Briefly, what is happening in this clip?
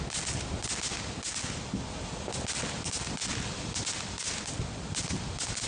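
Firework fountain spraying sparks and coloured stars: a steady hiss under dense, rapid crackling pops.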